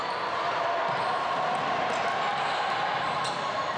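Basketball game sound in a gym: a ball bouncing on the hardwood court, sneakers squeaking and players' voices echoing, with a short rising squeak near the end.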